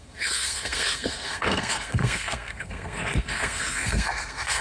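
A paperback picture book being handled and a page turned: faint paper rustling with about four soft knocks.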